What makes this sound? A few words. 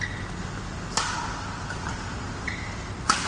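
badminton racket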